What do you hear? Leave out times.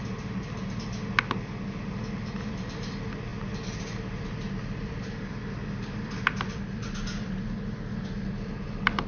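Small electric pump motor of a homemade colour-mixing dispenser running with a steady high whine, pumping liquid.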